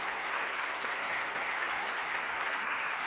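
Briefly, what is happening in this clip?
A large audience applauding, steady and sustained throughout.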